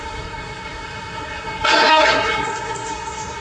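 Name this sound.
diesel locomotive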